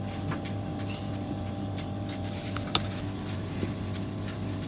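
Black whisk beating pancake batter in a glass bowl: soft, irregular ticks and scrapes against the glass, with a sharper click about three seconds in, over a steady low hum.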